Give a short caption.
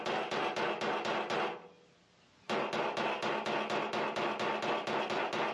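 Body hammer striking the inside of a 1991 Chevrolet Camaro's sheet-metal fender to knock out a dent on the body line. A few single taps come first.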